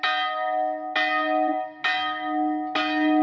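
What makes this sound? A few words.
church bell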